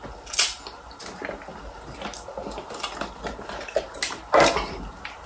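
Close chewing and mouth noises of a person eating a fish sandwich, with small wet clicks. There is a sharp click just under half a second in and a much louder sudden sound near the end.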